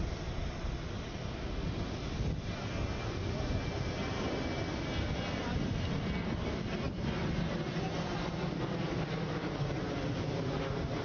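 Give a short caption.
Steady engine noise on an airport apron: the running whine and rumble of aircraft engines mixed with a vehicle engine idling.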